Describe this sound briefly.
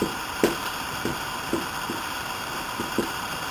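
Dry-erase marker knocking and tapping on a whiteboard propped on a couch as equations are written: soft irregular knocks, bunched in small groups, over a steady recording hiss.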